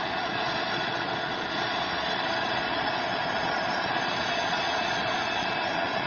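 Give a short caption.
Handheld embossing heat tool blowing steadily.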